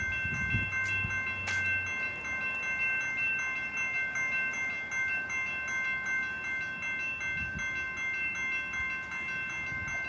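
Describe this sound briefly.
Railroad grade-crossing signal bells ringing steadily with a quick repeating clang, warning of an approaching train.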